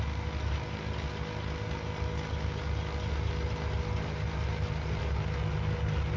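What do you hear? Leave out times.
Bobcat Toolcat's diesel engine running steadily while its front-mounted snowblower throws snow, the sound growing steadily louder as the machine approaches.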